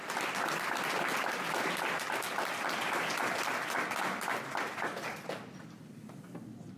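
Audience applauding, dense clapping that dies away about five and a half seconds in.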